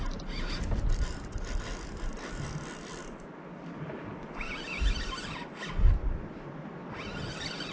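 A spinning reel's drag squealing in bursts as a hooked fish pulls line off: one long run of about three seconds, then two shorter runs of about a second each. There is a single low knock about five and a half seconds in.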